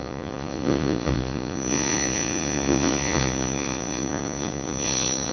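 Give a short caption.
Train running along jointed track and over points, with a steady rumble and clatter.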